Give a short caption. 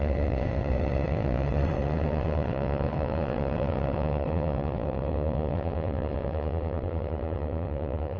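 A diesel locomotive hauls a freight train of tank wagons past.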